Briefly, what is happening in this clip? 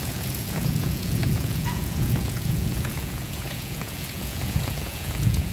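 Rain falling steadily.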